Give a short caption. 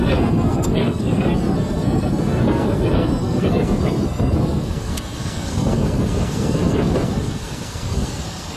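Wind buffeting a handheld camcorder's microphone.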